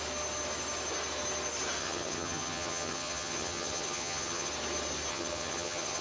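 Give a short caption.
A run of steel-shop sounds. A loaded cart rolls on its castors over concrete with high squeaks.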